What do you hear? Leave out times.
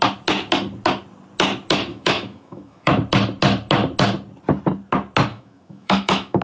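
Hammer blows on wood, knocking pine uprights down into the mortises of a curved base piece.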